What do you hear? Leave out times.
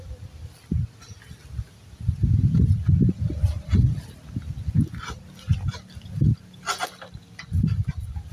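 Oil palm fronds being cut with a long-pole sickle: a few sharp cracks.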